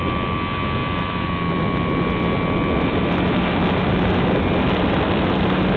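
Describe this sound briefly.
Electric motor and propeller of a radio-controlled SIG Riser glider whining steadily, heard from a camera on the plane with air rushing over the microphone.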